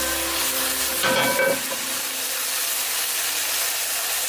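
Propane camp-stove burner hissing steadily under a cast iron skillet. The skillet scrapes briefly on the burner grate a little over a second in.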